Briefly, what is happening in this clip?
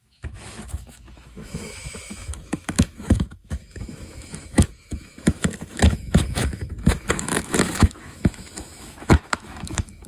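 Cardboard box being handled and opened by hand: scraping, rustling and tearing.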